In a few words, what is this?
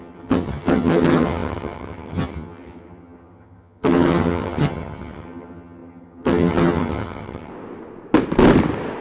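fireworks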